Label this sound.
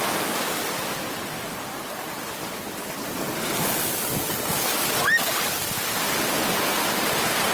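ocean waves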